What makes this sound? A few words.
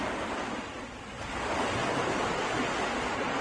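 ocean waves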